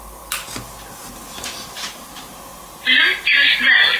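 A single click about half a second in, then near the end the TOPROAD Bluetooth speaker's own small drivers play a short startup prompt in three quick parts, thin and tinny, as the speaker powers on.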